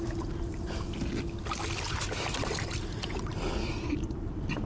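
River water sloshing against the rocks at the bank over a low rumble, with a faint steady hum for about the first two seconds and a few light clicks.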